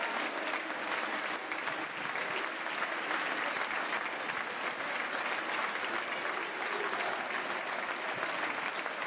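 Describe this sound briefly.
Large stadium crowd applauding, a dense, unbroken clapping with voices of nearby spectators mixed in.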